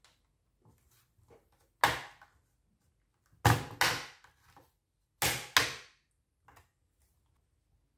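Plastic snap-fit clips of an HP ProBook 450 G5 laptop's top case cracking loose as the case is pried up from a corner off the base. There are five sharp snaps: one about two seconds in, then two pairs close together around four and six seconds in, with faint ticks of plastic between them.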